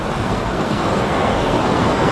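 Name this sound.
waves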